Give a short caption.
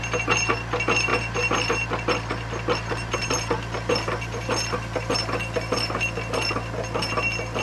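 Drilling rig (Lutzkurt KB-20) running with a rapid metallic clinking and rattling over the steady hum of its engine.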